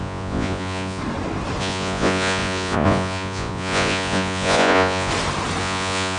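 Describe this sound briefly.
Kitchen handling sounds at the sink.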